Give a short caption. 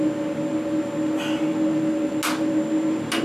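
Fume hood exhaust blower running with a steady droning hum. A few sharp clicks and taps sound over it.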